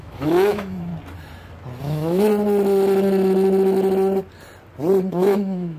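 A man's voice imitating a race car for the ride: short rising-and-falling engine revs, then one long held note of about two seconds, and two more quick revs near the end.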